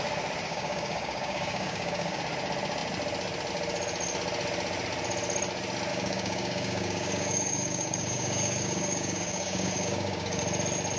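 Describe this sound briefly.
Air compressor running steadily under the hiss of a paint spray gun spraying black paint onto a motorcycle muffler.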